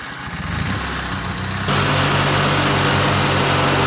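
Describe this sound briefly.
Simplicity 6216 garden tractor's engine running steadily while it mows tall clover and weeds.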